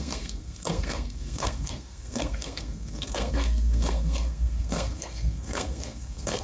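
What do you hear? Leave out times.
Swiss Army knife blade (Victorinox Trailmaster) slicing a green onion stalk into rings on a cutting board.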